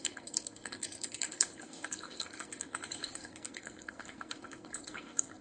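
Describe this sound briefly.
Kikkoman soy sauce trickling from the bottle into a measuring cup: a few single drops.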